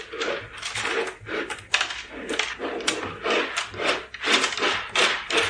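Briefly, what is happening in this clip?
Mini magnetic balls clicking and rattling against each other as they are pressed into a hexagonal wheel by hand. The clicks come in dense runs for most of the first two-thirds.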